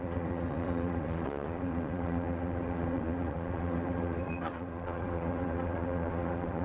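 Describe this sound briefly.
Steady mechanical hum and drone from a stopped Amtrak passenger train with its equipment running.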